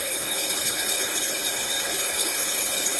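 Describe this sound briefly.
Handheld hair dryer running steadily: an even rush of air over a constant motor hum. It is heating a vinyl phone skin so the skin softens and settles over the phone's curved edges.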